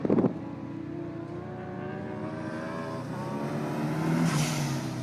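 Nissan S13 Silvia's engine revving on a course run, its pitch rising and falling as the throttle is worked, loudest as the car comes past close about four and a half seconds in. A few loud bumps on the microphone come at the very start.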